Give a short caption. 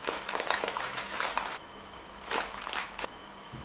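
Plastic biscuit packaging crinkling in three short, faint bouts as ladyfinger biscuits are handled.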